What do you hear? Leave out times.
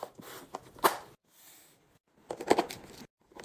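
Plastic food storage containers being handled: their clip-down lids snap shut in quick runs of sharp clicks, with knocks as the containers are set down and slid onto a fridge shelf.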